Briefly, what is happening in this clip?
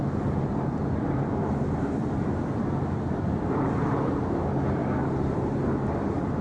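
Steady low engine drone.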